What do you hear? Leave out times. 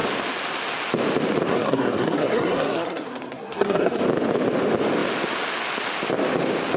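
Aerial fireworks display: a dense, continuous barrage of shell bursts and crackling, with the sound cutting and jumping in level abruptly several times.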